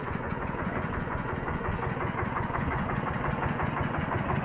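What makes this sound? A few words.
diesel engine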